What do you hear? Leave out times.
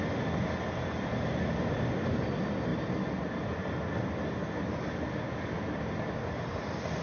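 Class 66 diesel-electric locomotive's two-stroke EMD V12 engine running steadily as the locomotive moves away on its own as a light engine.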